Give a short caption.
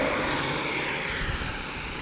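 Rushing noise of heavy rain over a wet road, with wind rumbling on the microphone.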